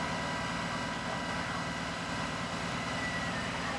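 Magirus-Iveco fire engine's diesel engine running steadily while parked, with a steady high whine over the engine noise.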